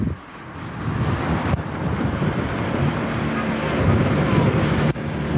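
Motor vehicles driving past close by on a road, engines and tyres running, with wind buffeting the microphone. The sound breaks off sharply a couple of times.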